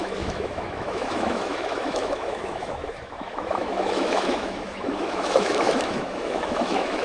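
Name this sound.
stream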